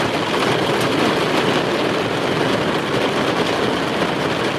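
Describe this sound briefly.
Heavy rain falling steadily on a vehicle's roof and windows, heard from inside the cab as an even, unbroken patter.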